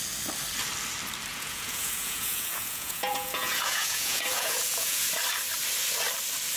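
Sliced onions and dry coconut sizzling steadily in hot oil in a large metal pot, as a metal ladle stirs in ginger-garlic paste, chilli powder and turmeric, with occasional clicks and scrapes of the ladle on the pot.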